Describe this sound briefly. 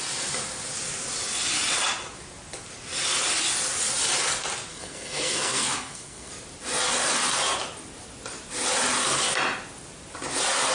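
A large sheet of paper being cut with scissors and handled.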